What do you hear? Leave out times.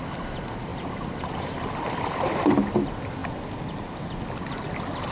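Stream water running steadily, with a few short irregular knocks.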